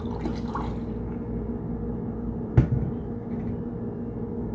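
Green juice poured from a glass measuring jug into a plastic blender pitcher, a steady pouring splash, with one sharp knock a little under three seconds in.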